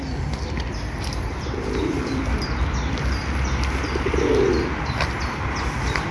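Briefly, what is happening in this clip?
Pigeon cooing.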